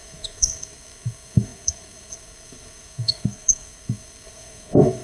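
Dry-erase marker writing on a whiteboard: faint, scattered soft knocks of the tip against the board, with a few tiny high squeaks of the felt tip. A brief vocal sound near the end.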